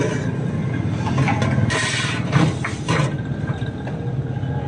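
Aluminium cooking pots and their lids being handled: short metal scrapes and clanks, the loudest about two seconds in, over a steady background of street traffic.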